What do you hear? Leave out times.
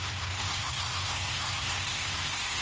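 Small DC electric motor running a homemade two-speed plastic-gear transmission, a steady hum with a dense whirring gear rattle.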